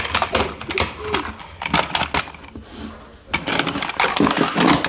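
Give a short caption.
Plastic toys and Lego pieces clattering and knocking on a wooden tabletop as they are handled: irregular clicks and rattles in bunches.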